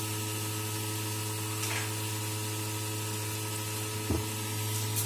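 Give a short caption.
Electric centrifugal juicer running, its motor giving a steady hum.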